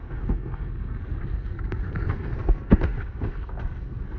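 Car driving slowly over a potholed, broken asphalt road: a steady low rumble with wind on the microphone, broken by several sharp knocks as the wheels drop into potholes and hit loose stones.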